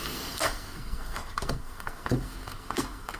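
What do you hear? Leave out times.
Panini Prizm basketball cards being handled and flipped one behind another.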